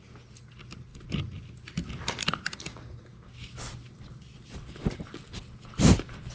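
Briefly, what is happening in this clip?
Labrador puppy nosing and mouthing a GoPro right at the microphone: irregular scrapes, clicks and knocks against the camera housing.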